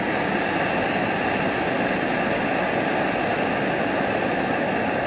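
Iwatani Junior Compact cassette-gas camping burner running with a steady, even hiss under a stainless steel pot.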